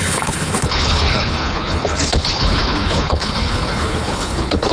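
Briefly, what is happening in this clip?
A basketball being dribbled on a hard court floor.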